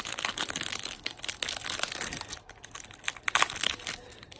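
Clear plastic trading-card pack wrapper crinkling as the cards are handled, with irregular crackles and small clicks, louder in short bursts a couple of times.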